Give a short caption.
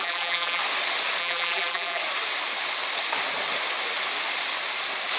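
Steady rush of falling water: a heavy jet of water pouring into a pool and splashing on its surface, the loudness shifting a little in steps a few times.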